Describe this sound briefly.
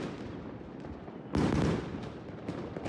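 Triplex YHW901 firework firing shot after shot.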